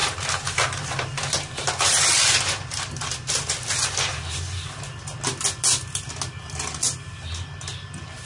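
Cloth rubbing and pressing a self-adhesive PVC marble sheet flat, smoothing out creases, with crackling and crinkling of the plastic sheet and a longer swishing rub about one and a half seconds in. Two sharp, louder crackles come a little past the middle.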